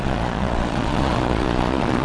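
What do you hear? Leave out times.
Surf washing onto a sandy beach, with wind on the microphone.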